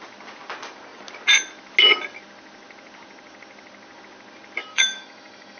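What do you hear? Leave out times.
Glass bowls and a steel plate clinking as they are handled on the table.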